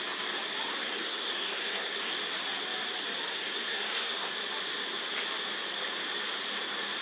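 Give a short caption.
Steady high-pitched insect drone.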